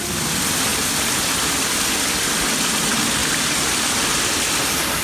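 A steady, even rushing hiss that starts abruptly out of silence, with a brief pitched tone at the very start.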